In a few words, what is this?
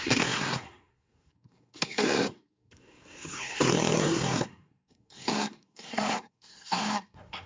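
angle grinder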